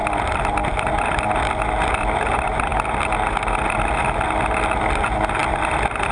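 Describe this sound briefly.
Sea-Doo personal watercraft running steadily at speed, its engine drone mixed with the rush of spray and water over the hull, heard from a camera mounted on the craft's nose.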